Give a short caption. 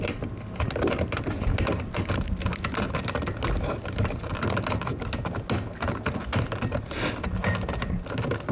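Dense, irregular clicking and tapping of metal parts as a screw is driven in to fasten the metal cover of a dishwasher's electrical junction box.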